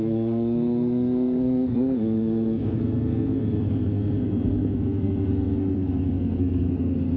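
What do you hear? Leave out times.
Triumph Street Triple 675's inline three-cylinder engine through an Arrow 3-2 exhaust with dB-killer, ridden hard: the revs climb and drop back several times as the rider accelerates, shifts and rolls off the throttle.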